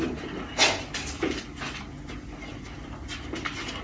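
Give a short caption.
A dog wearing an inflatable cone collar moving about a room with wooden floors, making scattered light clicks and taps.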